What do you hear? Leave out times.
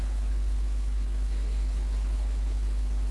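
Steady low hum with an even hiss over it, unchanging throughout: the recording's own background noise.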